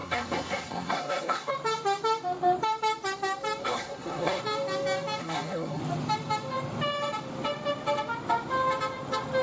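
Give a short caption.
Road traffic and a passing tour bus.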